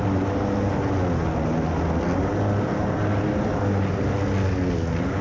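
Kawasaki JS300 stand-up jet ski's two-stroke engine running steadily under way, its pitch wavering slightly up and down.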